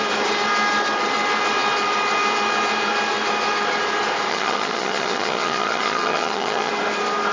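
A locomotive's machinery running steadily at standstill: an even whir with a constant pitched hum, easing a little near the end.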